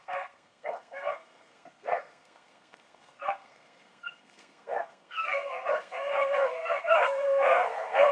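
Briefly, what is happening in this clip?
Several rabbit dogs barking in full cry on a rabbit's trail.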